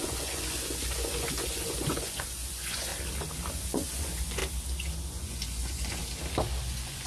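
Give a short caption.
White vinegar poured in a stream from a plastic jug into a stainless-steel sink, splashing onto baking soda that foams up in the basin.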